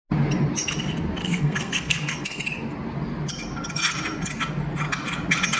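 Small metal parts clinking and scraping as a metal sleeve is worked onto a brass shower valve stem: many quick light clicks and rattles, starting just after a brief break in the sound.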